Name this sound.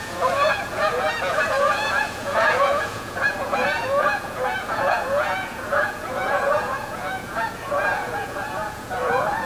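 goose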